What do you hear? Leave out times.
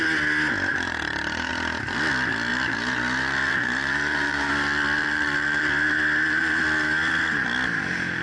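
Multirotor drone's motors and propellers whining steadily, with a lower engine-like pitch that keeps rising and falling as the drone speeds up, slows and climbs.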